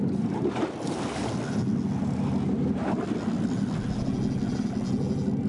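Fishing boat's engine running steadily at sea.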